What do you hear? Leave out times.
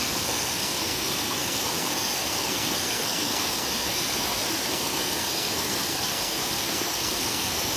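Small waterfall pouring over a stone ledge and cascading down rocks into a stream: a steady, unbroken rush of falling water.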